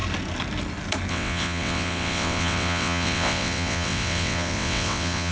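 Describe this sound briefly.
HO-scale brass model of a Southern Pacific MC-4 2-8-8-2 cab-forward steam locomotive running along its track: a steady low hum from its motor and gearing, with the running noise of its wheels on the rails.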